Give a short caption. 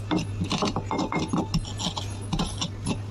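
A metal rod pounds and mashes water-soaked dog biscuits against the bottom of a terracotta bowl.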